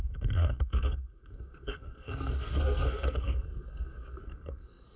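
Scuba diver breathing through a regulator underwater: a rumble of bubbling exhaust in the first second, then a hissing inhale lasting about a second from about two seconds in.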